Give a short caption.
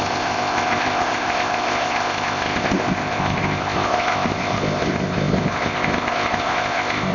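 Diesel fire-truck engine idling steadily.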